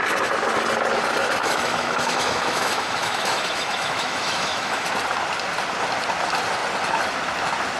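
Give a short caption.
Narrow-gauge steam locomotive pulling away.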